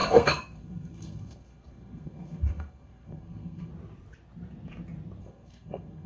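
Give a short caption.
Eating a chicken wing dabbed with hot sauce.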